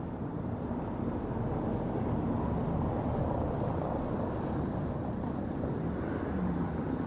berlin nikolassee, station
recorded nov 14th, 2008.